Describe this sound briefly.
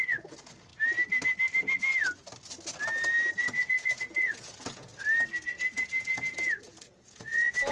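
Whistling.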